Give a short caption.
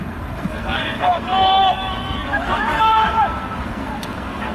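Open-air sports-field ambience with a few sharp knocks.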